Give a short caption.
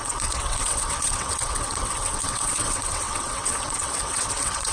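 Baghrir batter (Moroccan semolina pancake) cooking in a hot nonstick frying pan: a faint steady sizzle with many small irregular pops as bubbles burst through the batter and leave its holes.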